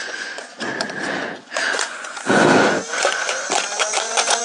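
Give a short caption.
Nerf Modulus flywheel dart blaster being handled and fired.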